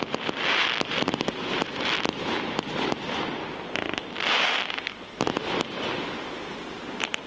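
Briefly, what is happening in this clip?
Aerial firework shells bursting in rapid, continuous succession during a professional pyrotechnic display, a dense run of bangs and crackles.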